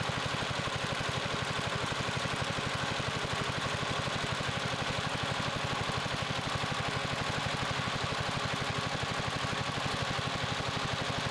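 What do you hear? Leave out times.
8-horsepower single-cylinder gas engine running at a steady speed, driving a large fan.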